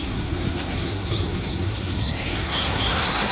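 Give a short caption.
Wild birds calling in a wetland.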